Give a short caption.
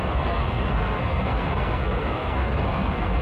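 Passenger train running at speed, a steady rumble from the coach on the track.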